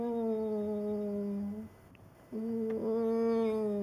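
A man's voice imitating an RC car engine: two long, held hums, each sliding slowly down in pitch, with a short break about two seconds in.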